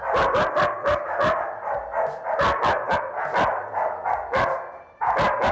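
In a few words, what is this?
dog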